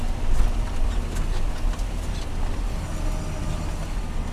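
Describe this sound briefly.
Inside the cab of a John Deere 6920 tractor: its six-cylinder diesel engine runs steadily under load, pulling a seed drill across the field, with a low rumble and a few light knocks and rattles.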